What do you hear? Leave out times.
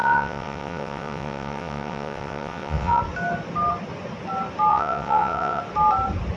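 Vivo Y20s smartphone's dialer sounding DTMF touch-tone beeps as a phone number is keyed in.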